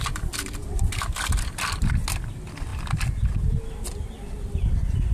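Small plastic toys clicking and clattering against each other as they are picked up and handled: a run of sharp clicks in the first half and another near the end, over a low rumble.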